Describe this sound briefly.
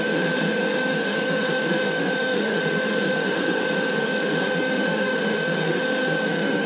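Steady whirring hum with an even hiss from an airbrushing setup: a spray booth's extraction fan running while the airbrush sprays.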